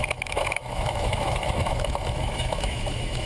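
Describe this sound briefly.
Steady rumble and rush of wind and vibration picked up by a GoPro Hero 1 mounted on a cyclocross bike being ridden over bumpy grass.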